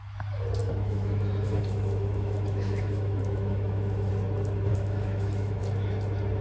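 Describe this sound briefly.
Steady low electrical hum, with faint soft rubbing and squishing as a gritty face scrub is worked over the skin by hand.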